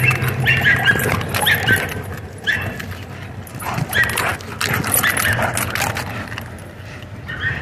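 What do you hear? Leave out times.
German Shorthaired Pointer making dog noises in three bursts while playing with and shaking a rope toy, with scattered sharp clicks between them.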